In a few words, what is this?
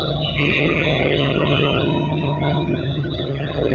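chirping animal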